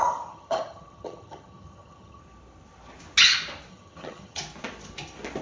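African grey parrot giving two harsh, noisy squawks, one right at the start and one about three seconds in, with light clicks and taps between them as it climbs about its perch.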